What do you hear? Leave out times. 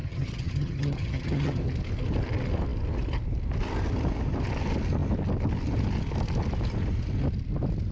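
Mountain bike descending a dry dirt singletrack at speed: wind rushing over the camera microphone on top of the rumble of the tyres on the dirt, with scattered small clicks and rattles from the bike.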